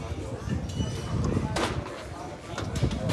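Indistinct speech over steady low background noise.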